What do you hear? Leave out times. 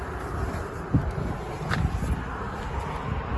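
Knocks and thumps of handling around a car's doors over a steady background rush, ending in a sharp click as the rear door's latch is opened.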